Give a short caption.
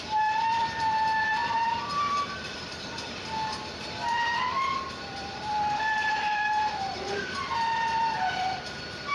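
Freight rail cars rolling with their wheels squealing.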